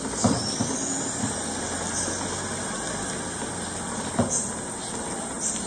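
Steady low hum and hiss, with a few soft knocks: three close together about half a second to a second in, and one more about four seconds in.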